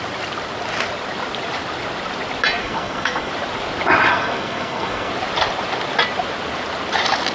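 Metal clinks and short scrapes as the lid of a camp steamer pot is lifted and the wire rack and pan inside are handled, the sharpest clink about two and a half seconds in. A creek runs steadily underneath.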